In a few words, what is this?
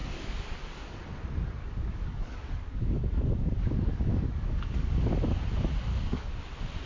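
wind noise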